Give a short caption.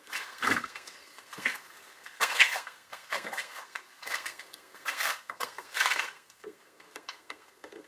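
Hands and pliers working the wiring of an electrical panel: irregular clicks, taps and rustling scrapes.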